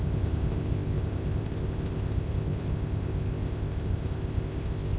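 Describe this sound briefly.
Steady low hum and rumble of room tone, with no clear events or speech.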